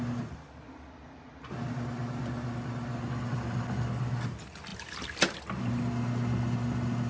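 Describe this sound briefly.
Nictemaw portable top-load washing machine agitating a load in its wash cycle.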